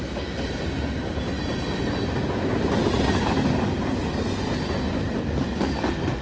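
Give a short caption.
Freight cars of a long freight train rolling past at speed: boxcars, open-top cars and tank cars. Their steel wheels make a steady rumble with a clickety-clack over the rail joints, swelling and easing as the cars go by.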